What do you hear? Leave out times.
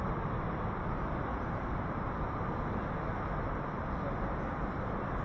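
Loud, steady hum and rush of a running hydroelectric turbine-generator unit, a dense noise weighted to the low end with no breaks or changes.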